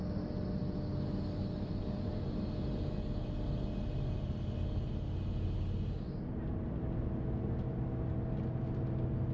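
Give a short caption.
Volvo B7TL double-decker bus's engine cooling fan whining.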